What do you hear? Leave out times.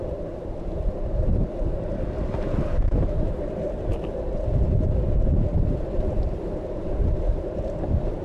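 Wind buffeting the microphone of a camera on a moving bicycle, in uneven low gusts over a steady hum.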